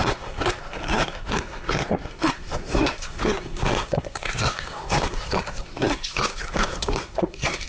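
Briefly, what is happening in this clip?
Shaved ice coated in passion fruit pulp being bitten and chewed, a dense stream of crisp crunches.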